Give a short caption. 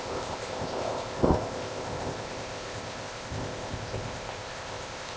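Heavy rain falling steadily on a window.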